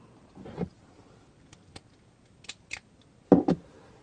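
Small plastic toy robot being handled and set on a wooden table: a few light plastic clicks, then a couple of louder knocks about three and a half seconds in.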